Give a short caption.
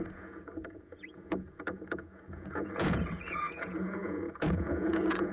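Canoe hull bumping and scraping as the paddler climbs about in it and shoves it along a shallow creek with the paddle. There are many sharp knocks and thuds on the hull.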